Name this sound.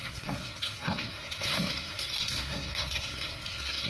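knife chopping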